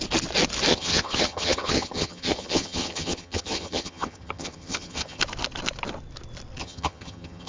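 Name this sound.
fish scaler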